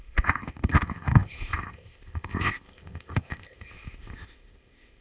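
Knocks and rustling as someone climbs into the driver's seat of a Ford pickup. There are sharp knocks about half a second and half a second in, and a heavier thump near the middle.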